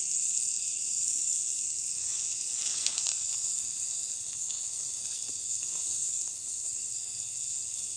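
Steady high-pitched chorus of night insects, with brief rustling around two and a half seconds in and again near the end.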